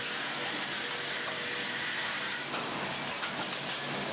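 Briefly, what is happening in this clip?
Loud, steady din of lumber-mill machinery as a random width stacker attachment moves boards off a rollcase, with a faint constant hum under it.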